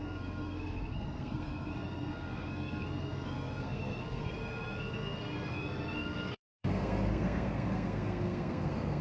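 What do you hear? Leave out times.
Mobile cone crusher's diesel engine running steadily.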